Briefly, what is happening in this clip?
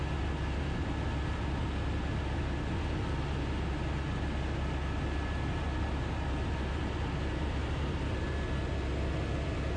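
Airbus AS350 Écureuil helicopter in flight: the steady drone of its single turboshaft engine and rotor, with a thin, steady high whine over it.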